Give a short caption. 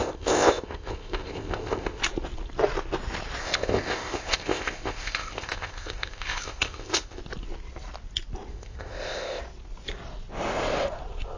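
Close-miked eating of rice noodles in spicy soup: repeated slurps of noodles drawn in with chopsticks.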